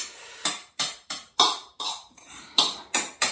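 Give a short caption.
A spoon knocking and scraping against a small bowl in a quick, irregular run of sharp clinks, digging out flax egg that has set clumpy and hard.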